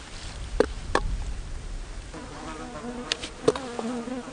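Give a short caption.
A flying insect, a fly or bee, buzzing with a wavering drone.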